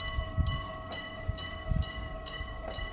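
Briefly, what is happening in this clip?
Old electric-bell level crossing warning bell ringing steadily in rapid, even strokes.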